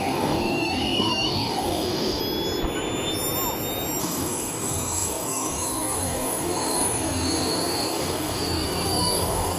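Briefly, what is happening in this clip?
SW190 model jet turbine of a 2.6 m RC L-39 running at taxi power: a steady jet rush with a whine that slowly climbs in pitch and a thin high whistle that wavers up and down.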